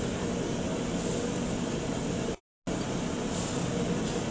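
Steady noise of a restaurant kitchen's exhaust hood fan and gas wok burners running, with a faint steady hum. The sound cuts out completely for about a quarter of a second a little past halfway, then returns.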